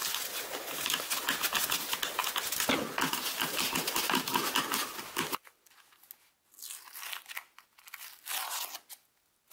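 Dense scratchy crackling and clicking as the old Wolf electric drill's plastic housing is worked loose and taken off the motor. It cuts off abruptly about halfway through, and a few faint scrapes and rubs of the parts being handled follow.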